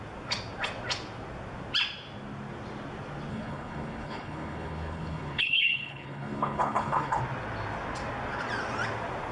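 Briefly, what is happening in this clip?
African grey parrot making a scattered series of short clicks, chirps and brief gliding whistles.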